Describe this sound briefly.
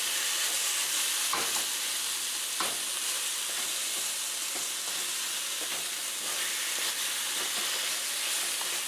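Beef strips sizzling steadily in a very hot wok, stirred with a wooden spoon that scrapes and knocks against the pan a few times.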